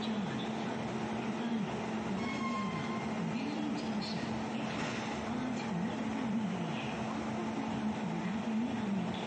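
WAP-7 electric locomotive standing at a platform with its cooling blowers and auxiliary machinery running: a steady, loud hum with a lower tone that wavers up and down over it.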